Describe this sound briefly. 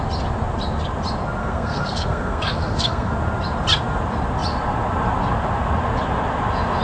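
Eurasian tree sparrows chirping: short, high chirps scattered irregularly.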